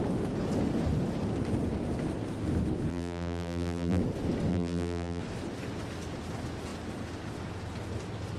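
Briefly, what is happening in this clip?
Steady heavy rain during a thunderstorm.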